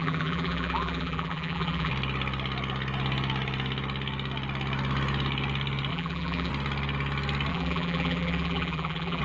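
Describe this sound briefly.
Farmtrac 6055 tractor's diesel engine running steadily under load as it pulls two disc harrows through tilled soil.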